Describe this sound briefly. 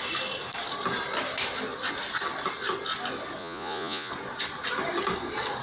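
Irregular light clicks and taps of a plastic motor bracket and metal plate knocking against metal rods as a small 12 V motor mount is fitted onto a homemade drill press stand.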